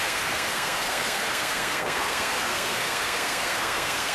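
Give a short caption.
Loud, steady rush of wind buffeting the microphone while snowkiting at speed.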